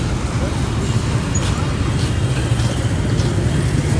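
Steady low hum of vehicle engines and road traffic, with faint voices in the background and a brief low thump at the very start.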